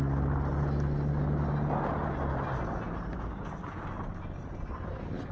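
A motor vehicle's engine running with a steady low hum that fades out about two and a half seconds in, leaving an even rushing outdoor noise.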